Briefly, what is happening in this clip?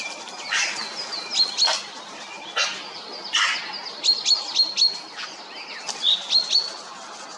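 Forest birds calling: many short, high chirps and trills, with a few louder, sharper calls scattered through.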